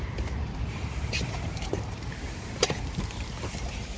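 Handling noise as someone climbs into a car's driver's seat through the open door: a few faint clicks and knocks over a steady low rumble.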